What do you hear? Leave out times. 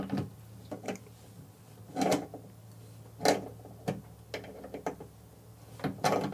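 Pliers gripping and turning a brass water hammer arrestor to tighten it onto a washing-machine shutoff valve: irregular metal clicks, knocks and short scrapes, about a dozen in all, with gaps between them.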